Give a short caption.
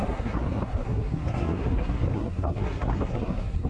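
Wind buffeting the microphone of a camera riding on a mountain bike moving at speed down a dirt trail, with the tyres rumbling over the ground and frequent small clicks and knocks from the bike over rough spots.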